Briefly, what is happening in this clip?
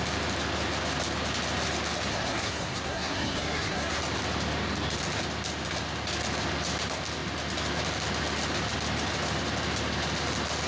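Mobile flash butt rail welding machine in the flashing stage, the clamped rail ends arcing and spraying sparks: a loud, steady noise over a constant low hum, dipping briefly a few times.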